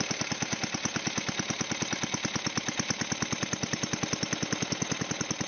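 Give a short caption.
Cast-iron Briggs & Stratton single-cylinder four-stroke engine, fitted with a glass head, running steadily on natural gas: a rapid, even stream of firing pulses.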